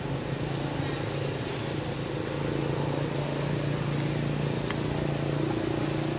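Steady low hum of an engine running, with a faint high-pitched whine over it.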